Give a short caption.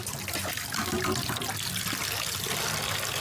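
Juice of blended green leaves being wrung out of a cloth by hand, streaming and splashing into a metal pan as a steady pouring hiss.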